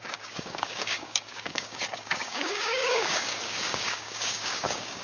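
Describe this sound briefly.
Climbing a telescopic aluminium ladder into a rooftop tent.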